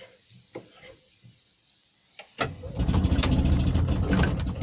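Invacar Model 70's air-cooled Steyr-Puch flat-twin engine being started from cold: a few faint clicks, then a bit under halfway through it is cranked and fires, running louder and steadier near the end. It is a below-freezing start on thick 30-grade oil, which the owner thinks is making it reluctant.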